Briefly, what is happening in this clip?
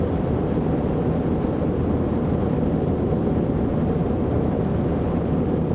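Zenith CH 750 Cruzer light aircraft in flight: the steady drone of its piston engine and propeller, with rushing airflow noise.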